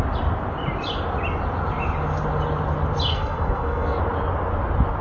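Birds chirping, a few short falling chirps spaced irregularly, over a steady low background rumble.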